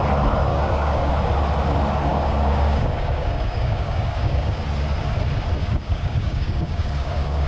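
Single-engine jump plane's piston engine and propeller running steadily at idle with the side door open, a steady low drone, with a rushing noise over it that eases about two and a half seconds in.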